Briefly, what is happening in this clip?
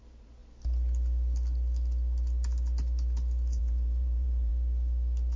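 Typing on a computer keyboard: a quick run of key clicks.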